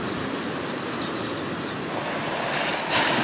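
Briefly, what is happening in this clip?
Ocean surf breaking on a rocky shore and washing over the stones.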